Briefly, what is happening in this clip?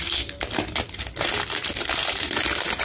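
Chocolate bar wrappers being torn open and crinkled by hand: plastic wrapper and gold foil rustling in irregular bursts with short pauses between.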